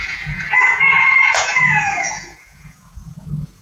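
A long, pitched animal call lasting nearly two seconds, its tone falling away at the end, with a single sharp click about halfway through it.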